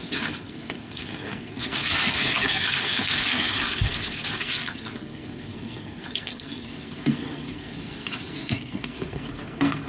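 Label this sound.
pouring liquid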